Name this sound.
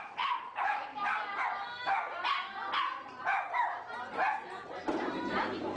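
dog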